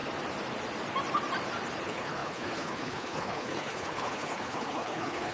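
Steady rush of river water running over rapids. A few short, higher sounds stand out about a second in.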